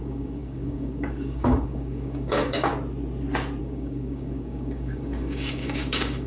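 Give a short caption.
Ceramic plates and a knife clinking.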